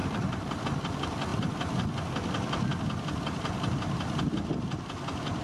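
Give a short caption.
Motor grader's diesel engine running steadily under load while its blade pushes and spreads gravel.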